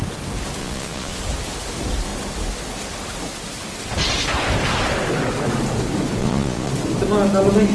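Heavy rain falling steadily during a thunderstorm, with a crack of thunder about four seconds in that rumbles away over about a second.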